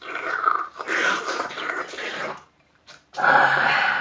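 Wine being slurped through drinking straws: two stretches of noisy sucking, the second starting near the end.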